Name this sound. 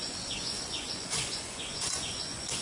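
knocks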